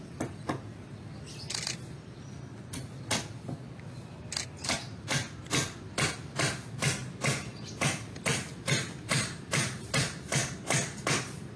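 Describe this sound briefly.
Hammer blows on the wooden roof edge of a house: a few scattered knocks.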